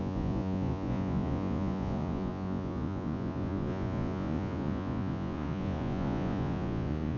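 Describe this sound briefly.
Ocean surf: a steady wash of waves.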